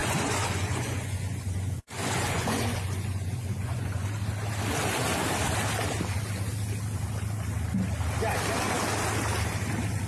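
Small sea waves washing onto a stony shore, rising and falling in surges every two to three seconds, with wind on the microphone. The sound cuts out for an instant about two seconds in.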